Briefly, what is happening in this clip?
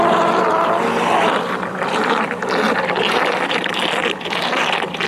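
Small outboard motor of a model inflatable RIB running at speed with a steady whine, over water rushing and splashing at the hull.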